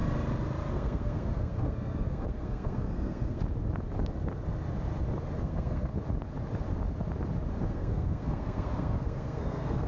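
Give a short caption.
Heavy wind rush on a front-mounted action camera's microphone on a moving Honda Deauville 650, with the bike's V-twin engine underneath.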